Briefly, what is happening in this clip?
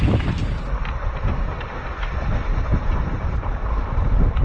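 Wind buffeting an action camera's microphone as a downhill mountain bike descends a dirt trail, with tyres on dirt and gravel and the bike knocking and rattling over bumps.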